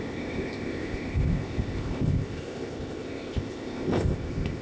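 Steady low rumble, with a short rustle and a sharp click about four seconds in as a soft fabric suitcase is handled.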